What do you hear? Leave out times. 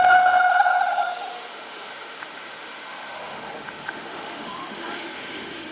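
Wind rush on the microphone and road and traffic noise while riding a road bike along a highway.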